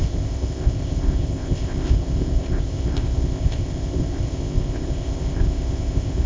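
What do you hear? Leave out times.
Car cabin noise while driving slowly over a snow-covered street: a steady low rumble from the tyres and engine, with a faint even hum and a few light clicks.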